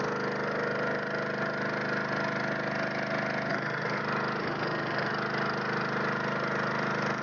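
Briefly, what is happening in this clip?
A small wooden river boat's engine running steadily under way.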